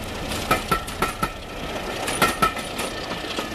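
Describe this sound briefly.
BR Class 33 diesel locomotive D6515 hauling coaches past at speed, its Sulzer diesel engine running under power as it approaches.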